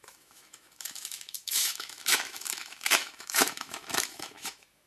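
Foil trading-card sachet crinkling and tearing as it is ripped open by hand: a quick series of rips starting about a second in and stopping shortly before the end.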